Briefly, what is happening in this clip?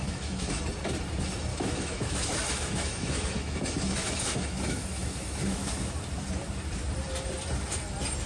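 Passenger train running along the track: a steady rumble with irregular clicks and knocks of the wheels passing over rail joints.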